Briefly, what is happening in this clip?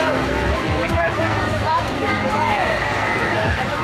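Overlapping, indistinct chatter and calls of many voices, children's among them, with no single speaker clear.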